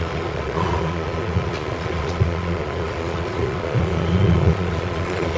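Low, steady room background noise with a faint steady hum or whine and no distinct events.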